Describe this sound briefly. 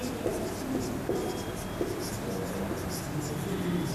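Marker pen writing on a whiteboard: faint, irregular scrapes and squeaks of the felt tip as a word is written out stroke by stroke.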